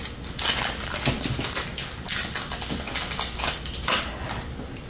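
Small packaging crinkling and rustling as it is unwrapped by hand, in irregular short crackles and clicks.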